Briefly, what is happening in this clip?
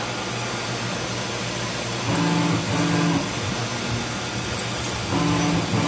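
CNC machining center drilling with flood coolant: a steady hiss of coolant spray and machine running.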